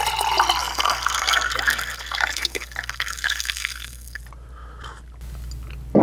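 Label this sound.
pouring and gulping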